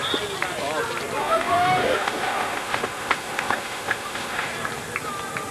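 Several indistinct voices talking and calling out over one another, no words clear, with a few short sharp knocks scattered through.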